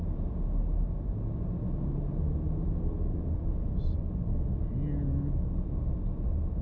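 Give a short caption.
Steady low rumble of a car's engine and tyres on the road, heard from inside the cabin while driving at town speed.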